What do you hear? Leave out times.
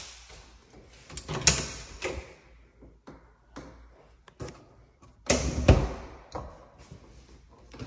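Interior doors being opened and closed, with knocks and rubbing from a handheld phone.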